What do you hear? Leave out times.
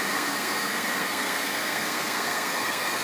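MAHO MH 700 C CNC milling machine running under power: a steady mechanical hum with several steady whining tones from its motors and drives.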